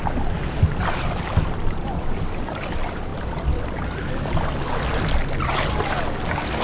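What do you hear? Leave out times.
Water splashing and lapping against a fishing kayak.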